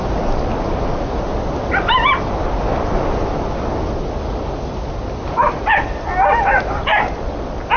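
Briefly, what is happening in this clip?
Short animal calls, dog-like barks or yips, repeated in clusters over a steady low rushing noise.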